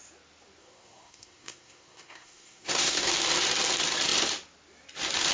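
Motorised Lego Technic crawler running on its plastic tracks, its electric motors and gears giving a loud, dense rattle on the wooden floor. It runs twice: once for under two seconds about two and a half seconds in, then briefly again near the end.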